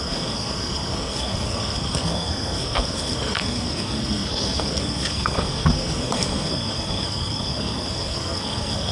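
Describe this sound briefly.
Steady, high-pitched chorus of insects such as crickets in the woods.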